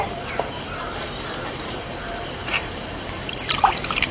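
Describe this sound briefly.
Water splashing and dripping as chopped spinach leaves are swished and lifted by hand out of a clay pot of water, with a couple of sharp ticks.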